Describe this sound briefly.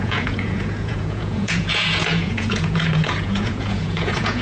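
Scattered small clicks and taps of fingernails on a cosmetic bottle as a skin-enhancer base is opened and dispensed, with a few soft rustles.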